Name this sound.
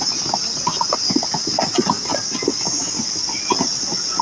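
footsteps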